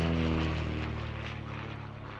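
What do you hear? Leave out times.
An aircraft flying past.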